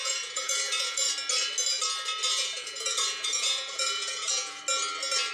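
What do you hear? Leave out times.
Cowbells clanking in an irregular, overlapping jangle of several pitched bells.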